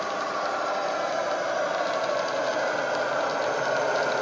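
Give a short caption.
Heljan/EFE OO gauge Class 58 model locomotive running with a freight train, its ESU LokSound 5 decoder playing Howes' Class 58 diesel engine sound through a small ESU passive-radiator speaker, along with the model's wheels on the track.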